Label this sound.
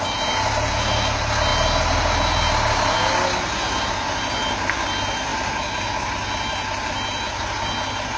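truck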